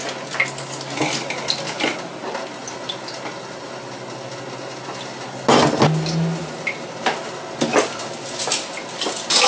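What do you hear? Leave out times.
Kitchen tap running into a clear plastic filter cartridge over a stainless steel sink, rinsing the filter media.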